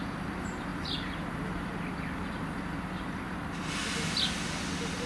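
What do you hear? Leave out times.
Diesel multiple unit's engines running at idle.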